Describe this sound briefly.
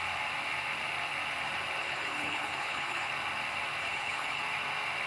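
Vertical milling machine spindle running at 660 RPM with a 3/8 inch end mill cutting a slot in a metal faceplate: a steady machining noise with a fast low rhythm underneath.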